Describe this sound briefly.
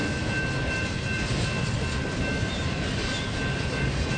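Freight train's trailer-laden flatcars rolling past, wheels clattering over the rails in an irregular stream of clicks, with a steady high-pitched whine running through it.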